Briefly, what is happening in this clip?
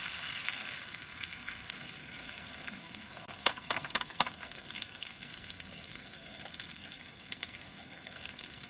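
Bacon frying in a small camping frying pan.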